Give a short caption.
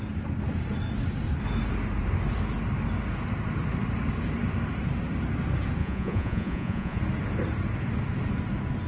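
Cabin sound of a Volvo B9S articulated bus under way: its Volvo D9B six-cylinder diesel running through the Voith automatic gearbox, over a steady low rumble of road noise.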